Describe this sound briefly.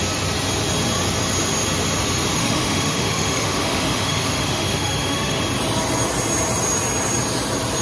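Airliner engine running steadily: an even rushing whine with faint steady tones, no change in pitch or level.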